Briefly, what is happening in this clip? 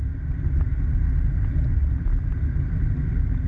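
Steady rumble of freeway traffic on Central Expressway below, mixed with wind rushing over a bicycle-mounted camera's microphone as the bike rolls across the bridge. The rumble drops briefly.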